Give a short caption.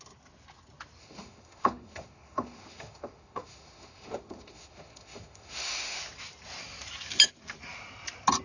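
Hand tools working on the steering linkage under a 1995 Mercedes-Benz E320.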